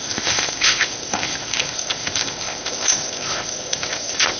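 Wooden spoon stirring ground chicken, vegetables and corn in a skillet of simmering filling, with a few sharp taps of the spoon against the pan over a soft simmering hiss.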